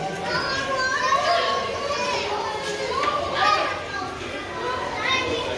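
Children's voices, talking and calling out, with several voices at once, in an indoor hall.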